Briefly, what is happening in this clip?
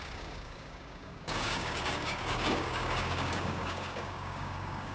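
Road vehicles, a light truck among them, driving over a railway level crossing with their engines running.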